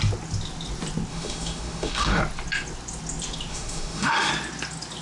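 A few light clicks and taps from handling a metal soft-plastic lure mold as it is pried open, the sharpest about two seconds in.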